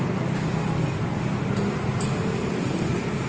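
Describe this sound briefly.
Steady rumble of road traffic.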